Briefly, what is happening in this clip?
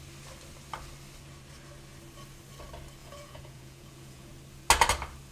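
Diced Spam sizzling faintly in oil in a nonstick pan while a spatula stirs and scoops the cubes.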